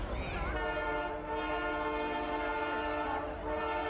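Canadian Pacific Holiday Train locomotive's air horn sounding one long blast, a steady chord of several notes, starting about a second in and stopping just before the end, over the rumble of the passing train. Crowd voices are heard before the blast.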